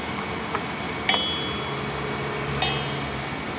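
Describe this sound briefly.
Chopsticks clinking against a stainless steel pot and plate while lifting fried potato sticks out of the oil: a few sharp, ringing clinks.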